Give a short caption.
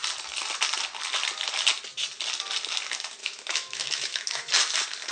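Crinkly toy packaging being handled and squeezed: a continuous, dense crackling.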